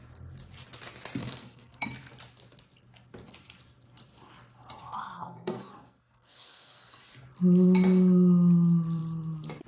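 Spoons and forks clinking lightly against ceramic soup bowls now and then during a meal of meatball soup with noodles. Near the end a person hums a long, steady 'mmm' of enjoyment for about two seconds while tasting.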